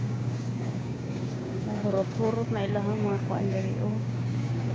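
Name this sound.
voice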